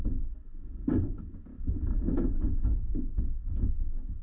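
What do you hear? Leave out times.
Small paddle boat moving through flowing river water.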